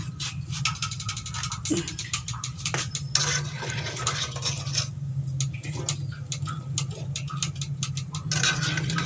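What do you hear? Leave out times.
A metal skimmer and wire strainer clinking and scraping against a steel pot as onion crackers are stirred and scooped out of hot frying oil, with a steady low hum underneath.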